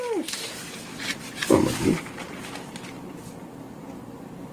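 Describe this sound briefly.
Parchment paper rustling and tearing off its roll.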